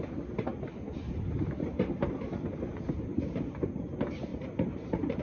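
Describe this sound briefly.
Fireworks and firecrackers going off all over a town at once, heard from afar: a dense, continuous crackle of overlapping pops with frequent sharper bangs.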